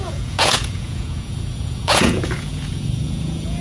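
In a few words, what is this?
airsoft gun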